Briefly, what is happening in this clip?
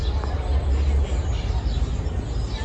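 Outdoor park ambience.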